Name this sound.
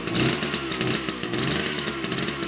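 scooter engine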